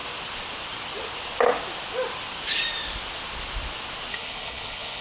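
Woodpecker striking a wooden utility pole: one sharp double knock about a second in. Faint, short high calls follow about a second later.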